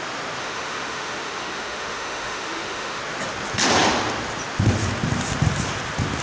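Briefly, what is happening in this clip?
Rain pouring down on the riding hall's sheet-metal roof, a steady hiss.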